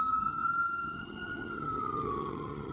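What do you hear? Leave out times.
Fire engine on an emergency response: loud engine and road noise as the truck approaches and turns past.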